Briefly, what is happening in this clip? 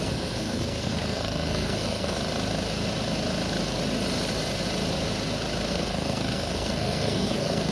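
Rescue helicopter hovering low, its rotor and engine running steadily and loudly without letting up.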